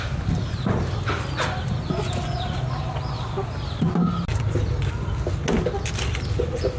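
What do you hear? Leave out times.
Chickens clucking.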